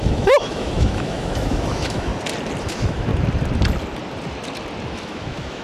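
Wind buffeting the microphone with surf washing in the background, and one brief voice-like call just under half a second in.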